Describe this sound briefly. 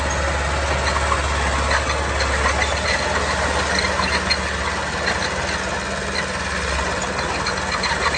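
Heavy diesel engine of earthmoving machinery running steadily with a low drone.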